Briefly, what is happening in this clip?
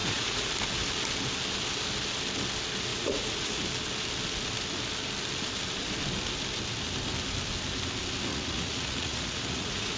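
Suzuki Jimny driving, its engine running steadily under a constant hiss of rain or road noise on the body.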